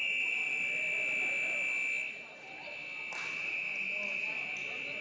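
Wrestling scoreboard buzzer sounding as the match clock runs out: a loud, steady high tone for about two seconds, then a quieter, slightly lower tone that holds until near the end, with a sharp click in the middle.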